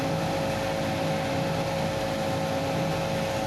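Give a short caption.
Homemade belt sander, its electric motor driving the rollers directly at 2800 rpm, running with a steady hum and the rush of the sandpaper belt.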